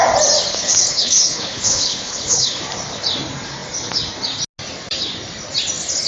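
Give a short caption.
Birds singing: a dense, continuous chorus of quick high chirps, with a few separate lower calls standing out.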